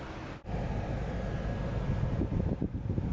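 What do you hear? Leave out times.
Low, steady rumble inside a car's cabin, with wind buffeting the microphone.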